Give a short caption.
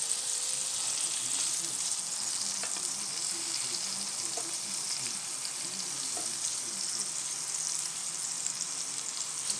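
Steak pieces sizzling in hot oil in a stainless steel frying pan, a steady hiss that slowly dies down. A few sharp clicks.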